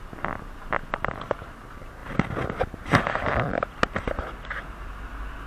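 Tyres crunching and crackling over loose gravel and dirt, an irregular run of sharp clicks and crunches that is densest in the middle, then giving way to a steadier rolling and wind noise near the end as the tyres reach smooth pavement.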